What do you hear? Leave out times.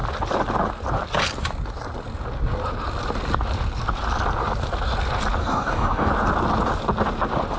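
Mountain bike descending a rough trail at speed: wind rushing over the microphone with a steady low rumble from the tyres, and the bike rattling and knocking over rocks and roots.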